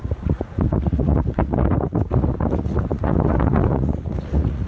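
Wind buffeting the microphone in loud, irregular gusts.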